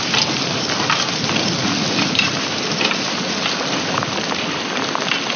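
Steady rain falling, with many scattered sharp drop hits over an even hiss.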